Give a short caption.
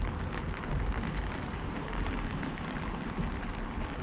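Light rain and dripping on wet pavement: a steady hiss scattered with many small irregular taps, over a low rumble.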